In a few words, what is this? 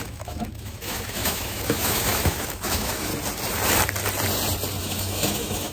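plastic bag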